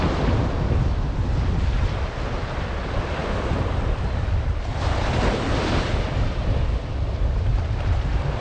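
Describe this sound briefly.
Ocean surf washing onto a sandy beach.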